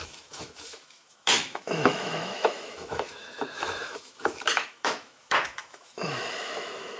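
Socket wrench turning a dishwasher's front leveling leg: irregular metal clicks and scraping, with short pauses between strokes.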